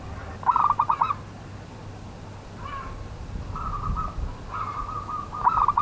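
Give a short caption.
Zebra dove (perkutut) cooing: four short bursts of rapid staccato coos, with several single held coos at the same pitch in between.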